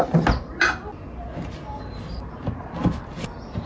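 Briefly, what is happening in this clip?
Kitchen prep clatter: a metal spoon knocking and scraping against a tin can and a metal baking pan while corn is scooped in. Later a knife cuts on a plastic cutting board, giving clusters of short taps and knocks.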